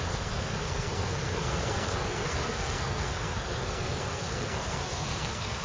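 Wind blowing through a field of tall grass: a steady, even hiss, with a low, fluttering rumble of wind on the microphone.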